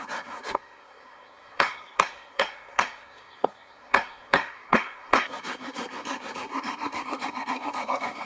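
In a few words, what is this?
saw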